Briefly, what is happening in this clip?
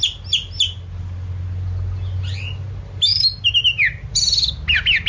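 Asian pied myna singing.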